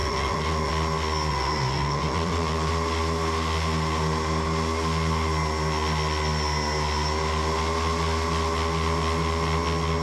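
Tricopter's electric motors and propellers running in flight: a steady multi-toned whine that dips slightly in pitch about one and a half seconds in and then wavers gently with throttle changes.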